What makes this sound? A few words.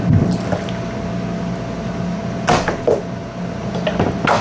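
slime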